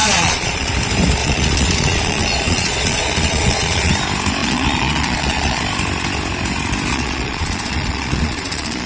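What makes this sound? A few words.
chainsaw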